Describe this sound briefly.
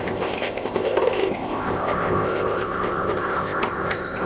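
Steam locomotive Spreewald rolling slowly over old, rough track: a dense running rattle and clatter of wheels and running gear.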